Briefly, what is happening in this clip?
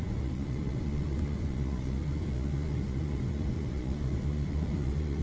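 Steady low rumble of engine and airflow noise inside the cabin of a Boeing 737 descending on approach with its flaps extended, with a faint steady whine above it.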